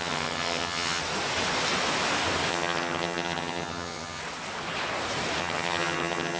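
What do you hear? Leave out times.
Sea water sloshing and splashing against a camera held at the waterline, which starts out under the surface, with wind on the microphone.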